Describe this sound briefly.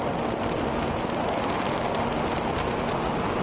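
Steady rush of air over the onboard camera of a SkyWalker 1900 FPV plane in flight, with the even hum of its electric motor and propeller underneath.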